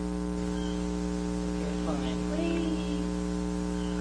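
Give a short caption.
Steady electrical mains hum on the recording, a constant low buzz made of many even tones that does not change.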